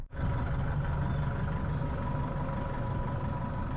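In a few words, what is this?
truck engine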